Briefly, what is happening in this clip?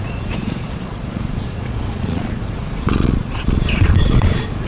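Cat purring steadily while being stroked.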